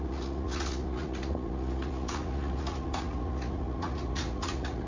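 Hands spreading a crumbly oat, flour and butter crust mixture across a parchment-lined baking pan: faint, irregular soft ticks and rustles over a steady low hum.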